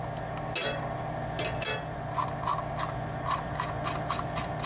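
A metal hex-key tool clinking and clicking on the allen screws of a paramotor's pull starter as they are fastened: a few sharp clinks, then a run of light, even ticks about three a second.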